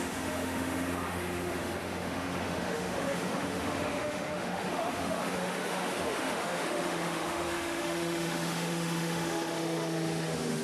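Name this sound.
vehicle engine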